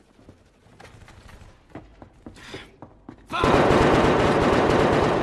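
Sudden burst of sustained automatic gunfire, loud and continuous, breaking out a little past halfway through after a quiet stretch with a few faint knocks.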